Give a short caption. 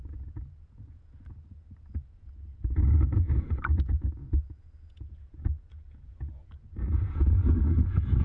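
River water sloshing and lapping against an action camera's waterproof housing sitting at the waterline. It comes in two long rough surges of low rumble.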